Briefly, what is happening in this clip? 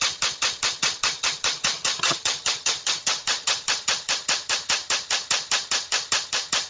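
High-voltage ignition-coil spark cracking across a small gap between two wire leads wet with sprayed water, pulsed by a relay in a fast, steady train of sharp snaps, boiling off the water as it fires.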